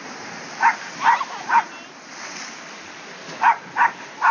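Small dog barking from a cliff top in two quick runs of three barks each, over the steady wash of surf breaking on the rocks below.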